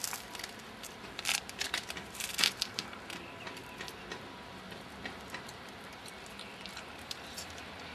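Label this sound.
ambience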